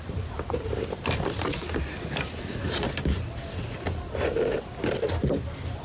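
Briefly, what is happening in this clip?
Cardboard toy-car box with a clear plastic window being handled and opened by hand: light, irregular scrapes, taps and crinkles of card and plastic.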